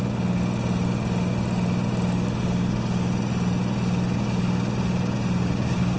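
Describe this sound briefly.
A steady low machine hum with a regular pulse.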